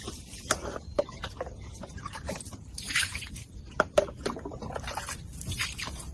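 Water ladled from a wooden bucket and splashed onto granite paving in several irregular splashes, with a few sharp knocks in between.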